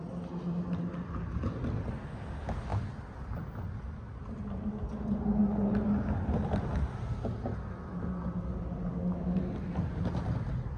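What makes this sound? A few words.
motor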